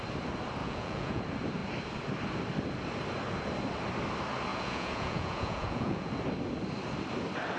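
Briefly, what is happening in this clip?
Heavy rain pattering on an umbrella and wind buffeting the microphone, a constant crackling hiss. Under it runs the jet noise of an Airbus A320-family airliner on final approach.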